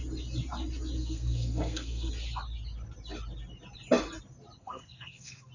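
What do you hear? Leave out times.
Caged Asian pied starlings calling: scattered short chirps and clicks.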